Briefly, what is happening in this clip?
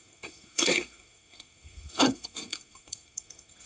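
Pliers twisting wire against a plastic meter base, tying the base down: scattered clicks and scrapes.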